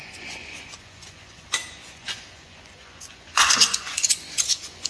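Scattered sharp metallic clicks and scrapes from a small hand tool's steel tip prying at a worn seal lodged deep in the steel gland of a hydraulic cylinder. The loudest click comes about three and a half seconds in, followed by a quick cluster of lighter ones.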